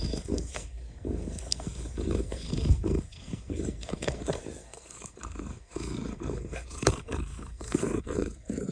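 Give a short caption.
Domestic tabby cat purring close to the microphone, a low purr that comes in a long run of repeated pulses.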